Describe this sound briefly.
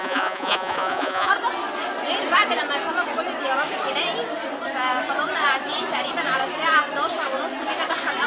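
Crowd chatter: many people talking over one another at once, a steady jumble of voices.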